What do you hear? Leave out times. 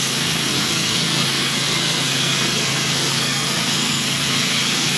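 Portable band sawmill cutting a large log: its gas engine runs steadily under load while the band blade saws through the wood.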